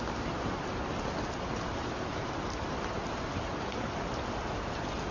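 Steady rain, an even hiss with a few separate drops ticking close by.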